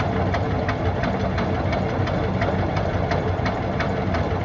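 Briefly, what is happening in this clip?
Sabb Model G single-cylinder marine diesel running steadily at about 360 rpm with an even, knocking beat.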